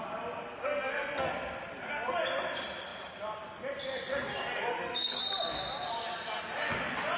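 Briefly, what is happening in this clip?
A basketball bouncing on a hardwood court during play, in repeated sharp thuds at an uneven pace.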